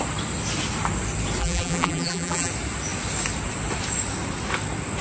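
Steady high-pitched chorus of insects in overgrown summer grass, with a few faint taps.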